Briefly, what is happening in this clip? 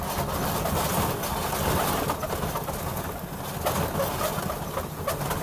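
Backyard ride-on train running along its track: a steady rumble with irregular clacks and knocks from the locomotive and wheels on the rails.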